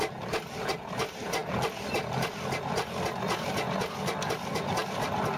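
Steam ploughing engine working under load as it winds the plough in on its cable, its exhaust beating in a steady rhythm of about four chuffs a second.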